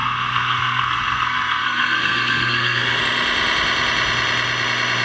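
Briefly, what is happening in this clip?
Radio-controlled Liebherr LRT 1100-2.1 model crane running as its boom is worked: a steady low hum under a motor whine.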